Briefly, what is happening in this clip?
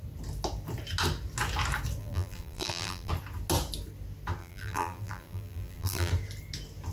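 Lamb chops being laid into and turned in wet gram-flour batter in a glass bowl by hand: irregular taps and clinks against the glass with wet, squelchy batter sounds, over a faint low hum.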